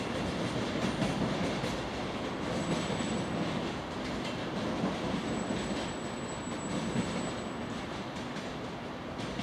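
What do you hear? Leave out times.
Container freight wagons rolling away over station trackwork: a steady rumble with wheels clicking over rail joints, slowly fading.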